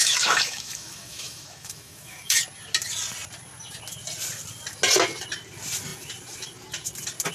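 Metal spatula knocking and scraping against an aluminium cooking pot as a curry is stirred: a few separate sharp clinks, the loudest about four and a half seconds in.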